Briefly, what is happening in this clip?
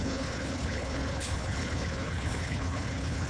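A diesel locomotive engine runs loudly.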